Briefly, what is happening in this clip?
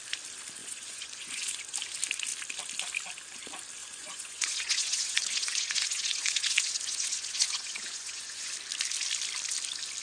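Water running from an outdoor tap hose and splashing over vegetables as they are rinsed by hand.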